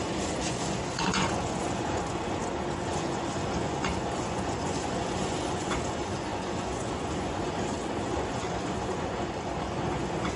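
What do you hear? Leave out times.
Strips of butternut squash frying in oil in a stainless steel sauté pan over a gas flame, with a steady sizzle.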